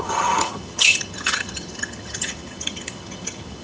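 An egg cracked sharply on the rim of a ceramic cup about a second in, after a brief rustle, followed by a few faint ticks of the shell being pulled apart.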